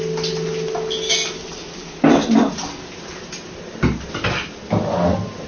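Metal utensil clinking and scraping in a frying pan as food is stirred, with a sharp knock a little over one and a half seconds in and scattered lighter clicks after it. A low steady hum stops about a second in.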